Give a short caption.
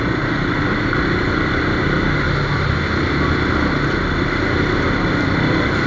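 Off-road vehicle engine running steadily while riding along a trail, a continuous low drone.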